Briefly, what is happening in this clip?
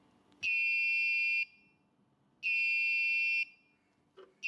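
Buzzer of a home-made Arduino anti-theft alarm beeping.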